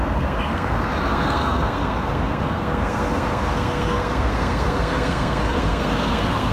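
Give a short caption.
Steady road-vehicle noise.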